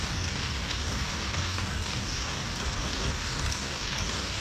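Steady rain falling on the boat and the lake surface, an even patter with a low rumble underneath.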